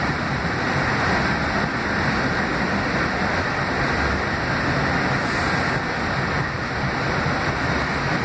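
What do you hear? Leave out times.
R68A subway car running along the track: a steady rushing noise of wheels on rails and running gear.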